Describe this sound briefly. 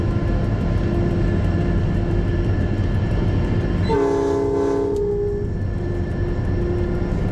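Diesel locomotive working as a bank engine, its engine running steadily with a deep drone.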